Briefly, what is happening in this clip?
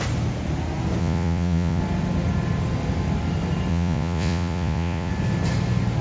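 Overhead crane carrying a steel coil and lowering it onto a flatbed trailer: a steady low mechanical hum.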